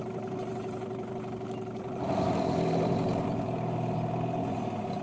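Yamaha 9.9 outboard motor running steadily at low speed, growing louder about two seconds in.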